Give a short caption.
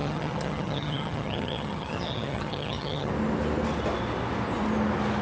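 Steam locomotive LMS Jubilee No. 45596 'Bahamas' standing simmering, with a steady low hum and background noise.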